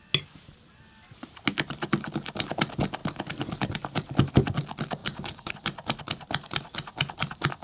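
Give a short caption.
A spoon beating batter by hand in a glass bowl.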